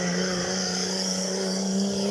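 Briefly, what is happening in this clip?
Stripped-down 4x4 race buggy's engine running hard under load as it ploughs through a muddy water pit.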